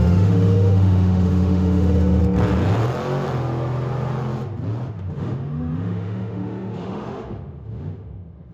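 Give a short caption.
Off-road tuff truck engines revving hard while racing on a dirt track.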